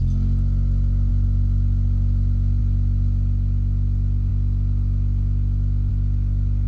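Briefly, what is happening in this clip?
1997 Honda Accord with an aftermarket cat-back exhaust starting up.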